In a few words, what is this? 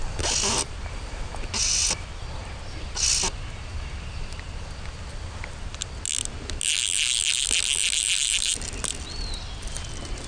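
fishing reel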